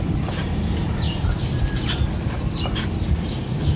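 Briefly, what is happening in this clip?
Birds chirping off and on over a low steady background rumble, with a few light clicks of a hand-held wire stripper working a thin wire.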